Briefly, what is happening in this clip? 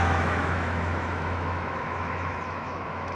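Road traffic on a multi-lane highway: car engines and tyre noise from passing cars.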